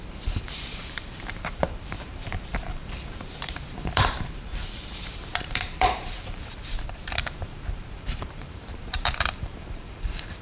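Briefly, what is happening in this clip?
LEGO plastic plates and bricks being handled and pressed together: irregular sharp clicks and snaps with light clatter.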